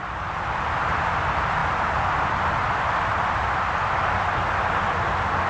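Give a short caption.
Steady outdoor background noise by a lake, an even rushing hiss with no clear single source.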